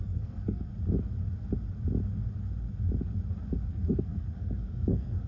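Gusty storm wind buffeting the microphone: a constant low rumble broken by short, irregular thumps as the gusts hit.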